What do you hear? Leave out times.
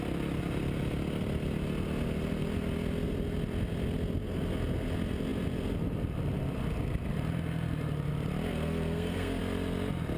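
Honda CRF250X dirt bike's single-cylinder four-stroke engine running under way. Its revs rise and fall again and again with the throttle.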